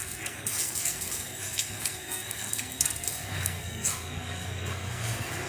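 Two dogs play-wrestling on a concrete patio: scuffling, scraping and rustling, with several sharp clicks.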